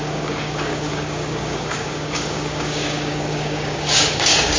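A steady low hum, like a running appliance or ventilation, with a few soft scuffs and rustles near the end.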